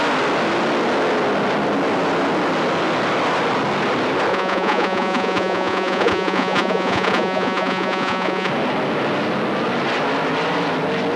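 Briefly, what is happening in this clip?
A pack of race car engines running at speed around an oval track, with several engine notes overlapping and rising and falling as the cars circle.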